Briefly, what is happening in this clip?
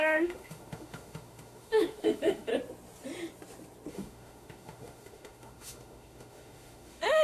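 Indistinct voices in two short bursts.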